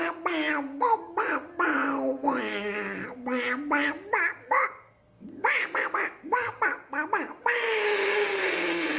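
A teenage boy's silly nonverbal voice noises: a run of short, strained nonsense syllables, a brief break, more short syllables, then one long drawn-out cry that slowly falls in pitch.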